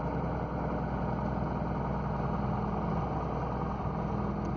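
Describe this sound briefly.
Piper Cherokee Six's six-cylinder Lycoming engine idling steadily after a cold-ish start, heard from inside the cockpit.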